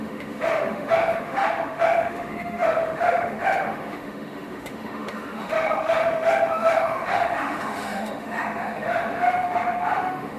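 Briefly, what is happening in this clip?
Dogs barking in short repeated bouts in an animal shelter's kennels, over a steady low hum. A sharp knock, the loudest sound, comes late on.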